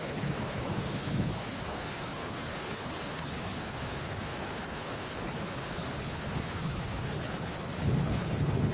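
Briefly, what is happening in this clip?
Steady rain with thunder rumbling again and again.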